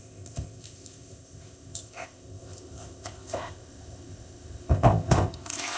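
Light clicks and scrapes of a metal fork and knife on a wooden cutting board as cooked chicken is pulled off the bone and chopped, with a quick run of loud knocks about four and a half seconds in. A short rush of noise follows near the end.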